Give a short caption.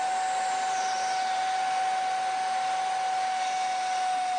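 Vacuum cleaner running steadily with its nozzle on the valve of a vacuum storage bag, drawing the air out of a bag of packed clothes.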